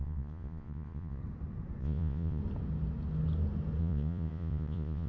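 Steady low rumbling background noise, with a wavering hum and a few faint ticks.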